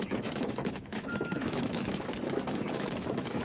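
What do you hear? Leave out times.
Heavy rain pelting a moving vehicle's windshield and roof: a dense, steady patter of drops over wind and road noise.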